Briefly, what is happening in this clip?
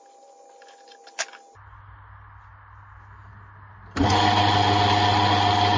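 Myford ML7 metal lathe: a single click in near quiet.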